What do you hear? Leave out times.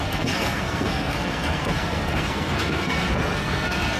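A train of Pakistan Railways passenger coaches rolling past, wheels clacking over the rail joints with a steady rumble.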